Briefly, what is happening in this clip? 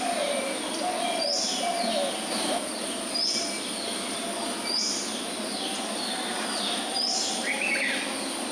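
Birdsong ambience.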